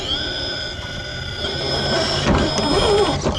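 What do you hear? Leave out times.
Element Enduro GSpeed RC rock crawler's electric motor and Stealth X transmission whining in stop-start bursts, the pitch rising and falling with the throttle, with knocks and scrapes as the tires and chassis work over rock.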